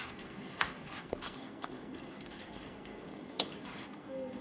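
Kitchen knife slicing red onion on a wooden cutting board: irregular light cuts and taps of the blade on the board, with one sharp knock about three and a half seconds in.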